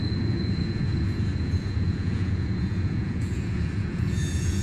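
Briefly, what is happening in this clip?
Loaded freight cars of a KCSM train rolling past close by: a steady rumble of wheels on the rails.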